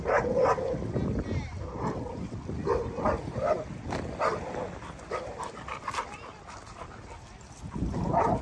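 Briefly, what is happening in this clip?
Dogs barking and yipping in short, scattered bursts.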